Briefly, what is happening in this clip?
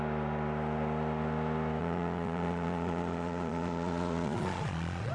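Polaris RZR Turbo S side-by-side at full throttle on a 0–60 mph run.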